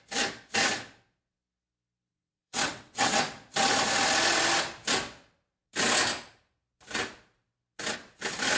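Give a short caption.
Micro RC car's small electric motor and gear drivetrain spun up in short throttle bursts, a whining buzz that rises, holds and falls back each time. About eight bursts.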